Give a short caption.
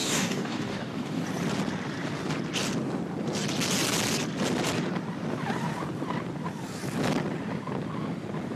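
Wind buffeting the microphone of a camera carried on a moving scooter, a steady loud rush that swells in gusts.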